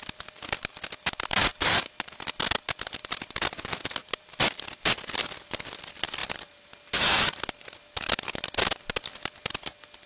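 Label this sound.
circular saw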